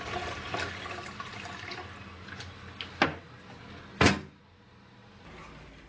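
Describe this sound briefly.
Toilet flushing.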